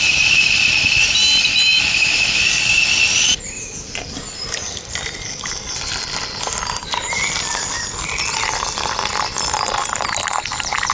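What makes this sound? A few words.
birds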